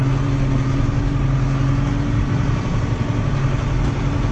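Farm tractor's diesel engine running at a steady speed, heard from inside the cab.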